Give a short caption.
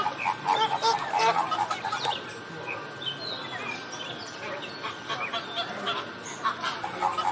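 A flock of flamingos calling continuously, with many nasal calls overlapping.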